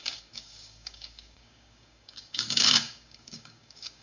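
Paper pattern pieces being handled and pressed together: light scattered ticks and rustles, with one louder paper rustle of about half a second near the middle.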